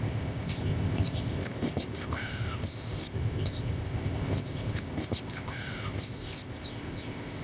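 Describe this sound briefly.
Pin-tailed parrotfinches calling: very high, thin chirps repeated irregularly, often in quick pairs or short clusters, with a few softer falling whistles lower down, over a low steady hum.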